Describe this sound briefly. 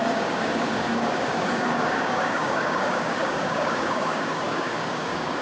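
São Paulo Metro trains moving through the station: steady wheel-and-track rumble with the electric traction motors' whine, easing off as the near train slows alongside the platform.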